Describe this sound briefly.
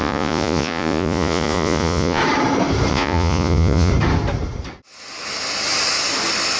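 Finnish Hv3-class steam locomotive (No. 995) standing, with steam hissing and scattered clanks and knocks.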